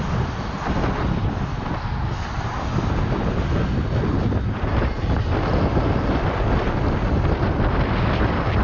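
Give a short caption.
Wind rushing over the helmet camera's microphone, with tyre noise, as an electric dirt bike rides fast on a road, a thin faint whine showing now and then.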